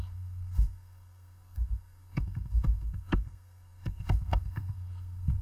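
Computer keyboard keystrokes and mouse clicks, heard as dull knocks, scattered at first and then in two quick runs, over a steady low hum.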